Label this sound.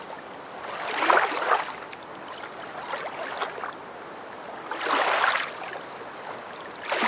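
water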